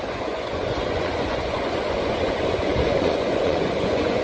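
Steady roar of ocean surf breaking on a beach.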